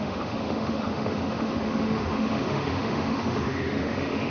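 A large bus engine running steadily close by: a constant hum over a broad rush of noise.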